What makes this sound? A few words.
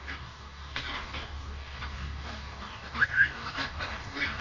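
duck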